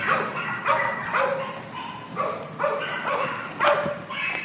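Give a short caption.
Young children's high-pitched voices.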